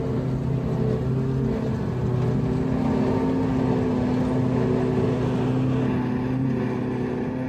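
Tractor and pull-type forage chopper running steadily under load as the chopper picks up windrowed hay, chops it and blows it into the towed wagon: a continuous machine hum.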